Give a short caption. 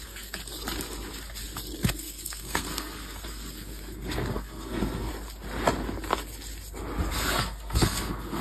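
Hands crushing pasted gym chalk blocks and squeezing soft, powdery chalk: irregular crunches and crumbling.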